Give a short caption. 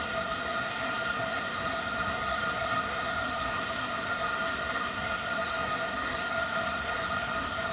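LG V194H DVD/VCR combo's tape transport winding a T-120 VHS cassette at high speed in fast-forward or rewind: a steady mechanical whine with a few held tones that drift slightly in pitch.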